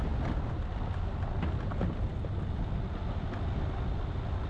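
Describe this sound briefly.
A vehicle driving on a rough dirt forest road: a steady low rumble of engine and tyres on gravel.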